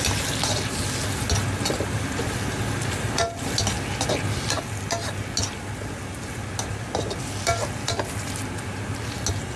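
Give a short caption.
Sliced onion, ginger and tomato sizzling steadily in oil in a frying pan.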